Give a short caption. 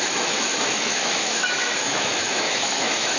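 Workshop machinery running: a loud, steady, dense hiss-like mechanical noise with no clear beat.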